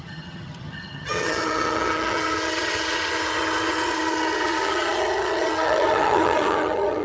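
Approaching commuter-train diesel locomotive rumbling, then sounding one long multi-tone air-horn chord of about six seconds whose pitch sags slightly as it passes before cutting off, leaving the low rumble of the passing coaches.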